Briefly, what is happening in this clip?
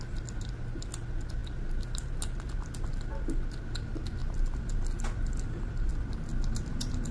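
British shorthair kitten eating pâté-style wet cat food from a glass dish: a fast, irregular stream of small wet clicks and smacks from its licking and chewing, over a faint low hum.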